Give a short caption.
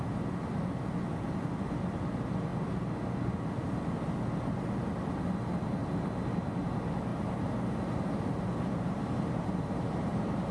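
Steady low drone of a coastal cargo ship's diesel engine running as the ship moves slowly under way, unchanging throughout.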